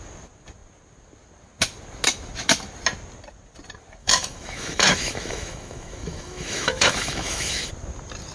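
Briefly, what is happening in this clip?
A knife chopping and splitting bamboo.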